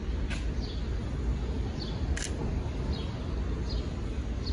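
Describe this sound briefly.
Sony a7 III camera shutter clicking a few times.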